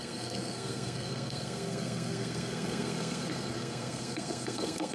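A steady machine hum in the background. Near the end come several sharp, small metallic clicks as a new oil pump piston is seated in a Husqvarna 440 chainsaw's oil pump housing.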